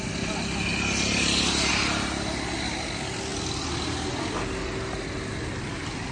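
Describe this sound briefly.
A slow-moving jeep's engine running steadily under indistinct voices.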